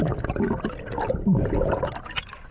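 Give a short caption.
Water gurgling and bubbling against an underwater camera as a diver hauls on a spear line, with irregular knocks and clicks throughout.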